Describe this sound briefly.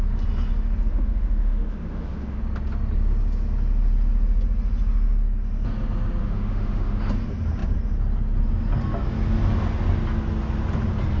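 Bin lorry's diesel engine running as the truck drives slowly, heard from inside the cab.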